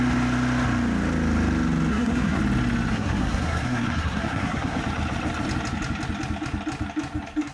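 Briggs & Stratton Elite 8000 portable generator's engine running steadily, then shut off about a second in: its note falls and breaks into slower and slower pulses as it coasts to a stop near the end.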